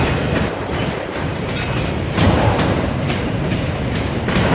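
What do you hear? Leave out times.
Freight train of enclosed autorack cars rolling past: a steady rumble of steel wheels on rail, with frequent clicks and clacks as the wheels cross the rail joints.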